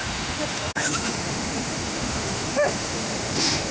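Goats bleating in short calls over a steady background hiss, with a brief sharp hiss shortly before the end.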